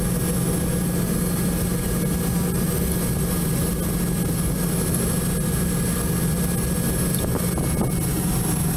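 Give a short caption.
Cabin noise in a Boeing 717 taxiing before takeoff: its rear-mounted Rolls-Royce BR715 jet engines running at low power, a loud steady roar with a strong low drone.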